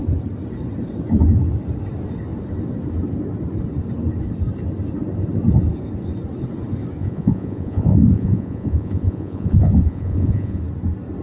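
Road noise inside a car driving at highway speed: a steady low rumble of tyres and engine, with a few louder low swells every couple of seconds.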